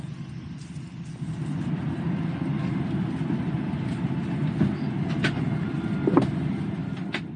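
Steady low rumble of an airliner cabin's ventilation during boarding, with a few light clicks and knocks in the middle.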